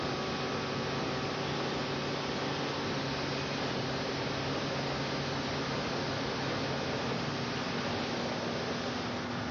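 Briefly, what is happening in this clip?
Motorboat and wave runner engines running steadily at high speed, a continuous even drone with no pauses.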